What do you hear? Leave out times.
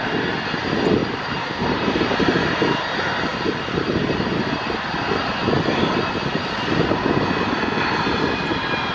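Boeing 727-200 freighter's three Pratt & Whitney JT8D turbofans at takeoff power as the jet starts its takeoff roll. A loud, steady jet roar with a fluttering low rumble and several steady whining tones over it.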